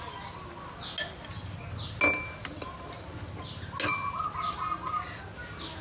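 Metal spoon clinking against a glass soup bowl and a small ceramic dish, a few sharp clinks with a short ring, with birds chirping faintly in the background.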